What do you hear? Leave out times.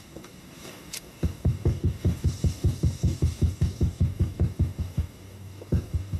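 Fishing reel being cranked by hand.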